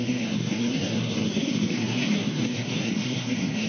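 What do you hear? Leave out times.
CSX intermodal freight train's cars rolling past steadily, steel wheels rumbling on the rails with scattered clicks.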